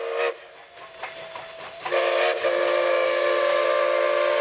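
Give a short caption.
Steam locomotive chime whistle blowing two long blasts, each a chord of several tones.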